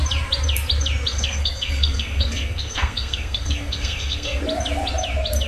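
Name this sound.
chirping animal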